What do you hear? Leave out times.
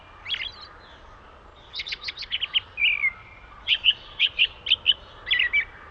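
Small songbird chirping: clusters of short, sharp chirps mixed with a few downward-sliding whistled notes, with quiet gaps between the clusters.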